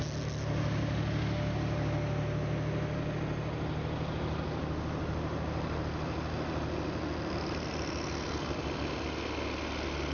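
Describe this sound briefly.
Diesel engine of a Rába Steiger articulated tractor running steadily as it drives over a silage clamp, packing down chopped maize.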